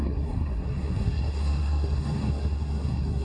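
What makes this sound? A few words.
car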